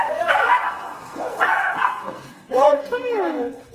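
Small dogs vocalizing as they meet, mixed with people's voices; the loudest sound is a drawn-out call falling in pitch near the end.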